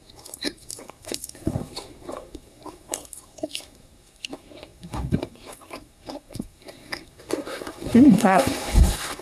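Close-miked eating: a mouthful of fresh salad greens and grilled pork crunched and chewed, with small wet crackles and clicks, followed by a short voiced sound near the end.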